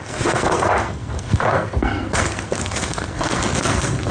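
Irregular soft rustling and scuffing of a person moving about at a whiteboard: several short noisy strokes with no steady tone.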